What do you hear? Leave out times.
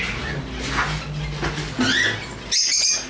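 Small caged parrots chirping in short, high bursts, several calls overlapping.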